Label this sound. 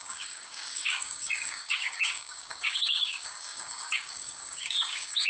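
birds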